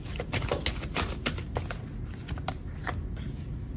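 A deck of oracle cards being shuffled by hand: a quick run of light card clicks and snaps, spacing out after about two seconds.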